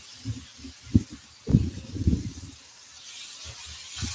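Pork belly slices sizzling on an electric grill pan, a steady hiss that grows louder in the last couple of seconds. A few soft low thumps come in about a second or two in.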